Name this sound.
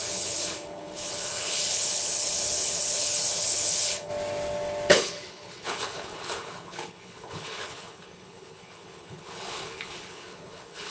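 airbrush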